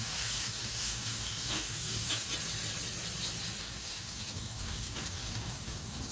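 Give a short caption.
Water jetting from a pistol-grip hose nozzle into an air-conditioner condenser coil, a steady spraying hiss as the coil cleaner and dirt are rinsed out.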